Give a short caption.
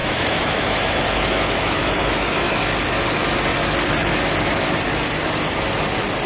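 Steady drone of nail-factory machinery running.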